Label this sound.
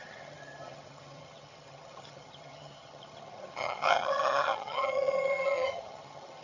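rooster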